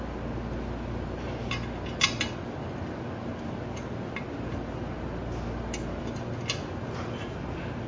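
Small metal parts of a model Stirling engine kit clicking and tapping as they are handled during assembly: a few short, sharp clicks, the loudest a close pair about two seconds in.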